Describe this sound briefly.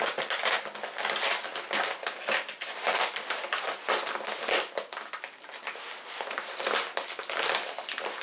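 Plastic shipping bag and its clear plastic wrapping crinkling continuously as hands pull and work at it, a steady run of irregular crackles.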